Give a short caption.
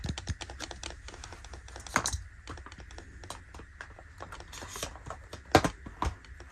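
Irregular clicks, taps and clacks of metal makeup cases handled close to the microphone: a gold lipstick tube and compacts are picked up, turned over and set down.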